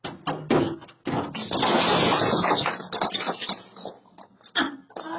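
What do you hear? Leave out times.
Stepladder knocking several times as it is handled.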